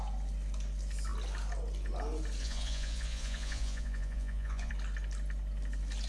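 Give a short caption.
Water poured from a plastic cup into a plastic bag and scooped in a plastic bowl: splashing and trickling with light crinkling of the bag. A steady low hum runs underneath.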